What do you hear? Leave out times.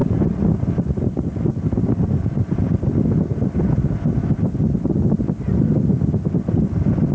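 Wind buffeting the microphone aboard a motorboat under way, a fluctuating rumble with the boat's engine and churning wake beneath it.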